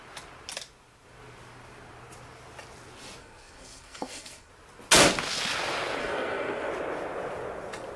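A single shot from a Ruger American bolt-action rifle in .308 Winchester, a little past four and a half seconds in, followed by a long echo that dies away over about three seconds.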